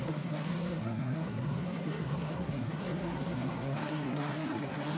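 Motorcycle engine running, its pitch wavering slightly, over a steady hiss of background noise.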